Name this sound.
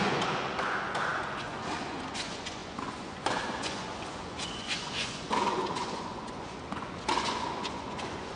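tennis ball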